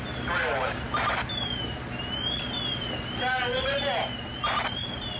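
Fire-scene din: the steady low hum of a running fire apparatus engine throughout, voices calling out about half a second in and again around three and a half seconds in, and a siren sweeping up and down faintly through the second half.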